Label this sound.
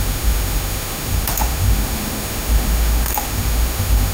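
computer mouse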